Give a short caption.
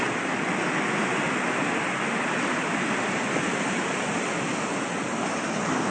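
Small waves breaking and washing up a sand beach, the noise rising and falling with each wave.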